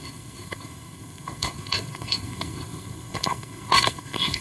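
Hands handling small plastic toy figures and a clear plastic cup: faint scattered clicks and crackles, with one sharper click about four seconds in.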